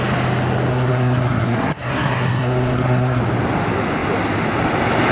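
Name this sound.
ocean waves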